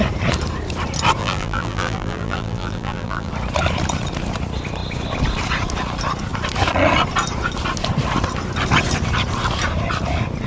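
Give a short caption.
Two Siberian huskies and a golden retriever play-fighting at close range: irregular short dog vocal sounds and scuffling.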